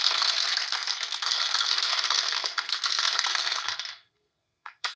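Dried black-eyed beans poured by hand into a plastic bottle: a dense, continuous rattle of beans striking the plastic and each other, cutting off abruptly about four seconds in. Two short clicks follow near the end.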